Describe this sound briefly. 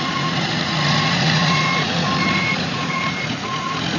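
Harlo rough-terrain forklift working.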